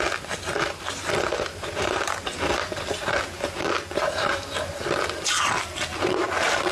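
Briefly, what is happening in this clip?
Close-miked crunching of crushed ice being bitten and chewed: a dense run of sharp crunches.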